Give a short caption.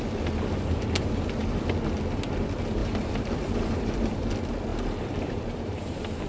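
Car cabin noise while driving on a wet road: a steady low rumble of the engine and tyres, with a few faint ticks.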